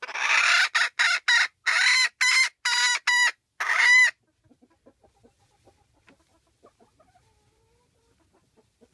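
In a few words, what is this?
chicken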